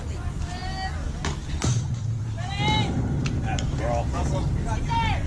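A softball bat strikes the ball with a single sharp crack about one and a half seconds in, the loudest sound, followed by spectators' shouts and calls over a steady low rumble.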